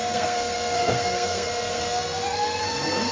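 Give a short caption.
KitchenAid Pro 600 bowl-lift stand mixer's motor running steadily.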